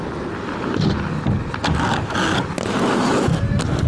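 Skate wheels rolling over concrete with a steady rumbling hiss, broken by several sharp clacks and knocks.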